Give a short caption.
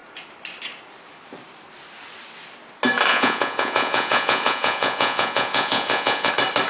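A metal sieve knocking against a stainless steel mixing bowl while cake flour is sifted. First come three ringing clanks.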